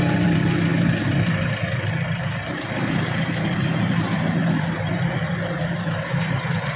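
A motor vehicle engine running steadily, a low even hum with a faint hiss of outdoor road noise.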